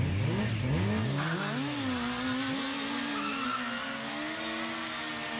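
Sport motorcycle engines revved in quick up-and-down blips, then one rises about one and a half seconds in and holds at high revs as its rear tyre spins in a smoking burnout.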